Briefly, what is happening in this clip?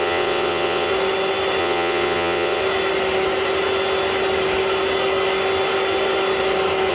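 Vax OnePWR cordless portable carpet cleaner running steadily with its suction on, extracting spilled milk from thick-pile carpet.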